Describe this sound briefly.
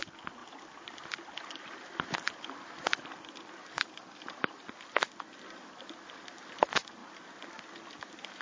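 Underwater sound picked up by a camera in a waterproof housing while snorkelers swim nearby: a muffled, steady hiss with scattered sharp clicks and pops at an irregular pace.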